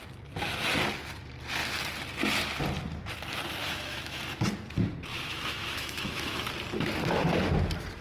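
Clear plastic wrapping crinkling and rustling as a water heater is handled in its cardboard box, with a few knocks and bumps against the box, the loudest cluster near the end.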